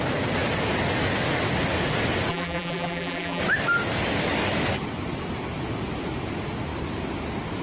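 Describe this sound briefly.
Penna river in high flood, a loud steady rush of fast-flowing water.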